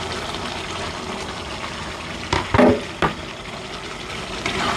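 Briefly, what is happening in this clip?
Thick chicken-and-potato rendang sauce sizzling as it reduces in a pan.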